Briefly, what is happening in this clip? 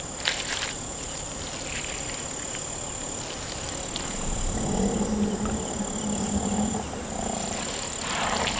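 A wild nature soundtrack. A steady chorus of crickets and other insects trills high throughout, with a few faint rustling clicks.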